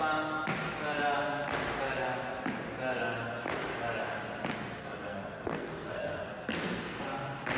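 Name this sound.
voice and footsteps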